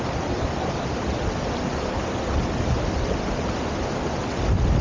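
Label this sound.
rushing water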